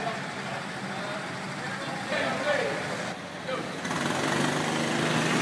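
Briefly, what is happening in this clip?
Several go-karts running together in an indoor hall.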